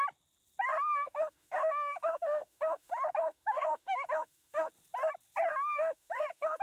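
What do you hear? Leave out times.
Beagles baying in quick runs of short, high bays as they trail a rabbit through brush.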